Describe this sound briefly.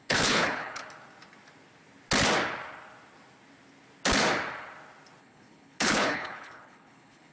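An MP5 submachine gun firing deliberate single shots in an indoor range.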